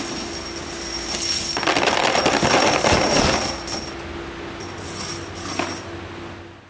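Hundreds of small plated metal parts poured from a steel wire-mesh basket, clattering and jingling into a plastic crate for about two seconds, starting a little over a second in.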